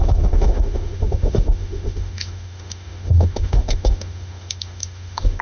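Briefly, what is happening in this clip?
Fluffy pom-pom brush and makeup brush swept rapidly over a microphone grille close up, a dense rustling scratch with a heavy low rumble.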